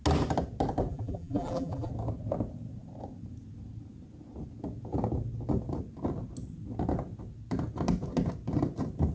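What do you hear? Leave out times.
Irregular handling noise of a metal tube of adhesive being squeezed and dabbed along the edge of a metal mesh grill fitted in a plastic bumper cover: scattered light scrapes, clicks and knocks.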